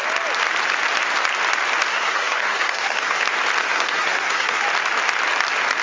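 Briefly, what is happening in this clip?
An audience applauding, dense steady clapping that keeps up without a break.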